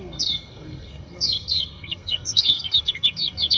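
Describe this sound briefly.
Kecial kuning (Lombok yellow white-eye, a Zosterops) singing.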